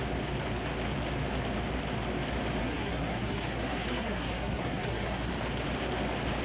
Night Rain on an Indoor Skylight
An evening rain recorded from living room indoors on a Zoom H4N - cleaned up in Audacity. Enjoy!